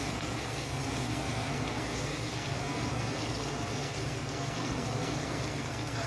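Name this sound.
frying food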